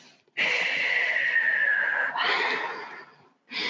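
A woman breathing deeply and audibly: a long breath with a faint whistle that slides slightly down in pitch, then a second, shorter breath that fades away.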